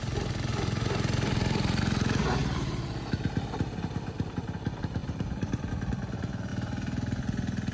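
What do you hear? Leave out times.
Small single-cylinder Chinese 196cc diesel engine on a ride-on kart running under load as it drives past.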